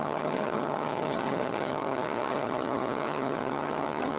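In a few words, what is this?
jet engine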